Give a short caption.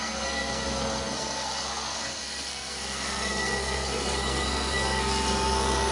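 Gregoire GL8.6 multifunction tractor's Tier 4 Deutz diesel engine running steadily with a low hum as the machine drives.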